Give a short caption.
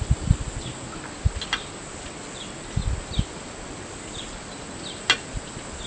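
Outdoor summer ambience: a steady high insect drone with a string of short high chirps.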